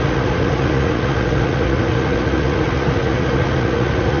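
Cockpit noise of a Cessna Citation I twin-turbofan jet climbing at climb power: a steady rumble of engines and airflow with a constant whine on top.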